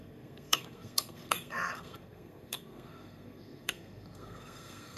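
Hand-squeezing small green limes over a metal spoon and a glass bowl: about six sharp clicks spread through, with a short rasping noise about two seconds in.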